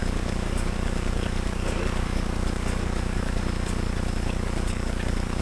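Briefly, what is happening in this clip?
Lada VFTS rally car's engine running steadily at low revs as the car rolls slowly, heard from inside the cabin.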